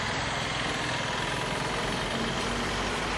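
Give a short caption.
Road traffic of heavy coal-hauling tipper trucks and motorcycles, their engines running in a steady, unbroken noise with a low hum underneath.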